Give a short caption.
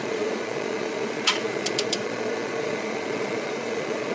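Scattered light metallic clinks of a socket and hand tools on the flywheel bolts, some in quick clusters of two or three. Under them is the steady running hum of a shop heater.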